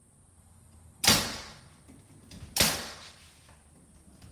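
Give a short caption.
Pneumatic finish nailer firing nails through door casing trim into the jamb: five sharp shots, each with a brief fading hiss.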